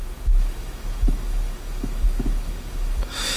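Several dull, low thumps at irregular intervals over a steady low mains-like hum, like knocks carried through a desk into the microphone; a breath is drawn near the end.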